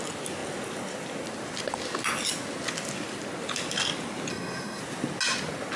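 Knife and fork clinking and scraping against a plate while cutting pancakes, a scatter of short taps with the loudest clink about five seconds in.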